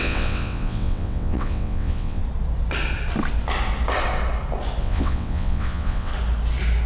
This abandoned factory is full of broken glass which pops when you walk on it, and cracks in the ceiling through which rain leaks in noisy droplets. This is the sound of pops and drops. Recorded with EDIROL R-09.